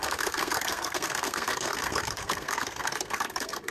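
Crowd applauding: many hands clapping at once in a dense, steady run of claps.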